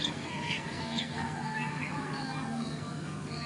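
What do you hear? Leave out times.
Several small birds chirping and calling on and off, over a steady low hum.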